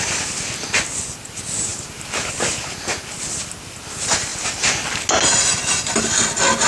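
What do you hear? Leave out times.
Petrobond foundry sand being rammed and worked in a steel moulding flask on a steel bench.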